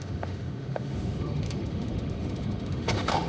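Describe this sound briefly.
Street ambience.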